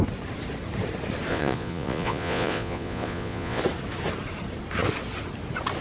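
A blanket being handled and spread over a padded bed platform in a pickup's rear cab: soft fabric rustling broken by a few sharp knocks and bumps, the loudest two right at the start and another about one and a half seconds in.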